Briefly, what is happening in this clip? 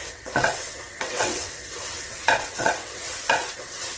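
Wooden spoon stirring vermicelli in foaming butter in a stainless steel pot.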